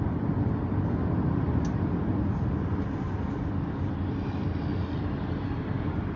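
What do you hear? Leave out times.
Car driving.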